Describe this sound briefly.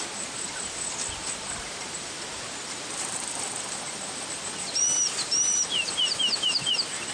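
Wild birds calling in bush.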